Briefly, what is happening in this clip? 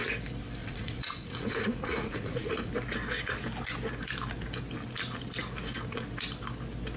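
Close-up eating sounds of whole prawns: shells cracked and peeled by hand, with bites, crunching and wet chewing coming in scattered clusters of clicks and crackles.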